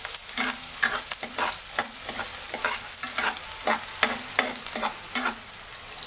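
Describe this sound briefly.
Chopped onion and garlic sizzling in hot oil in a metal wok, stirred with a metal spoon that clicks and scrapes against the pan.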